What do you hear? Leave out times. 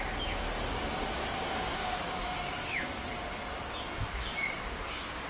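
Outdoor ambience.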